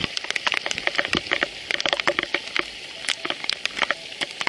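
Water drops pattering onto a lake surface: many small, irregular drip splashes.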